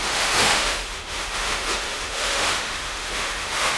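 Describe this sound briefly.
Thin plastic shoe covers crinkling and rustling as they are pulled off the feet and rolled up.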